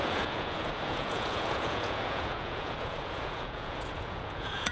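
Steady rushing outdoor background noise, with one sharp click near the end.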